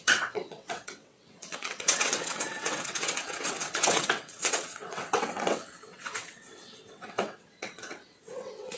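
Plastic bag of pancake mix crinkling and rustling as the powder is poured and shaken out into a plastic measuring cup, with many light clicks and taps; the rustling is busiest in the middle.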